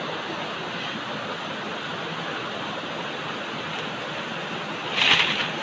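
Steady rushing of flowing river water. About five seconds in, a plastic sack rustles briefly as a fish is slid into it.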